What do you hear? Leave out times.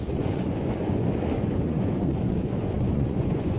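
Strong wind buffeting the microphone over the steady rush of waves around a sailing yacht under way in a rough sea.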